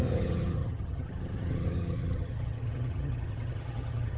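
BMW F800GS motorcycle's parallel-twin engine running at low speed as the bike rolls slowly along, with small changes in throttle.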